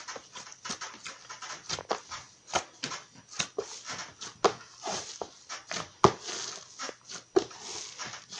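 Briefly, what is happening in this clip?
Hands kneading and knocking back a risen, oil-enriched dough in a plastic basin.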